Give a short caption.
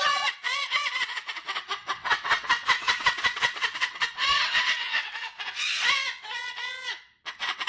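Moluccan cockatoo making strange noises: a near-continuous stream of rapid, pulsing, harsh calls broken by brief pauses.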